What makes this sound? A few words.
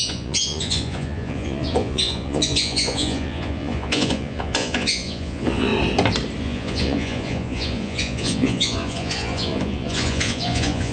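shock absorber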